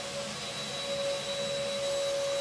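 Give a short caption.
Vacuum running with a steady whine, its hose sucking leftover yellow jackets and scraps of paper nest off the bottom of a plastic bin, with a few brief knocks as debris is pulled in.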